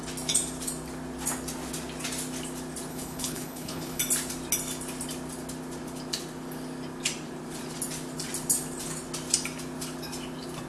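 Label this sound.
cutlery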